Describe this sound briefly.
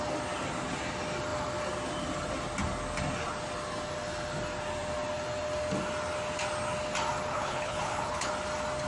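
Canister vacuum cleaner running with a steady whine, with occasional light knocks as its brush nozzle is worked over the wall.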